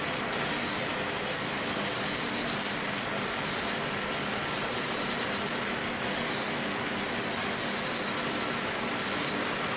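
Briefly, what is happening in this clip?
100 W fiber laser engraving and cutting 0.5 mm brass sheet, giving a steady hissing sizzle with a faint steady hum underneath.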